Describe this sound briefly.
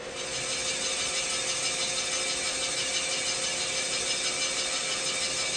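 Cylinder boring machine's spinning boring bar cutting the repair sleeve in an AMC 258 straight-six block, taking it to just under the finished 30-thousandths-oversize bore so there is material left to hone.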